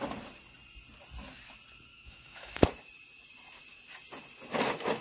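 Bamboo poles being handled on a building site: one sharp knock about two and a half seconds in, with rustling and scraping near the end, over a steady high-pitched hiss.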